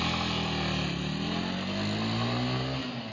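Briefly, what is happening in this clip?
A small motorcycle engine running, its pitch dipping slightly.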